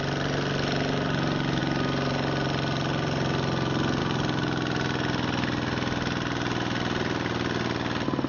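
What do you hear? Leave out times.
Single-cylinder diesel engine of a Kubota ZT140 walking tractor running steadily while it hauls a loaded trailer through a wet paddy.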